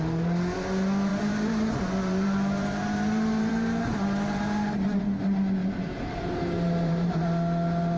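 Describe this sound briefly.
BTCC touring car's 2.0-litre turbocharged engine heard from inside the cockpit.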